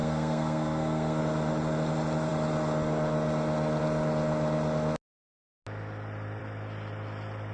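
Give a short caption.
Black Hawk helicopter hovering low over water.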